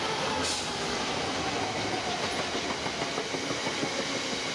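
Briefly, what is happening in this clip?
Class 66 diesel freight locomotive passing with its EMD two-stroke diesel running, sounding a tone on its horn.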